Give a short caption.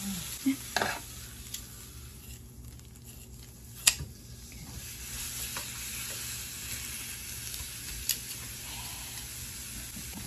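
Red-marinated meat sizzling on an electric contact grill, with metal tongs clicking against the grill plate now and then.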